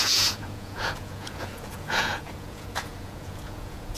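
A person's short breathy exhales, one at the start and another about two seconds in, over a faint steady low hum.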